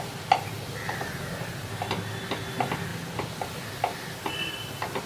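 Silicone spatula stirring thick peanut paste in a nonstick pan, knocking and scraping against the pan in a series of irregular light clicks.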